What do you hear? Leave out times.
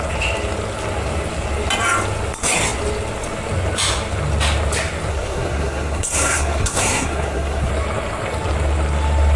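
Dal simmering and sizzling in a clay pot under a freshly added tempering of garlic and dried red chillies.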